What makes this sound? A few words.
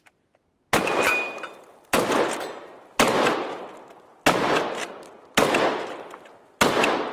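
shotgun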